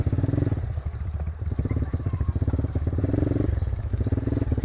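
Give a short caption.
Enduro dirt bike engine running at low speed on a rough, narrow trail, its pitch rising and falling with repeated throttle changes and short dips.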